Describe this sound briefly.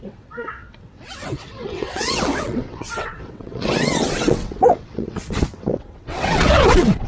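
Nylon tent fabric rustling and a tent door zipper being worked as someone climbs out of a dome tent.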